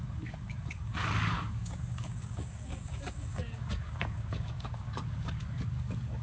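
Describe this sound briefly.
Horse hoofbeats on an arena's sand footing, a scatter of soft clicks over a steady low hum.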